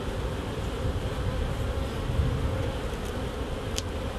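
Honeybee colony buzzing in a steady, dense hum from an open brood box as a frame is lifted out. The colony is gentle and is being worked without smoke. Two faint clicks come near the end.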